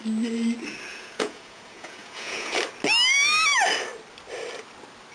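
A person's high-pitched shriek about three seconds in, lasting under a second and falling in pitch, amid faint talk and sniffing.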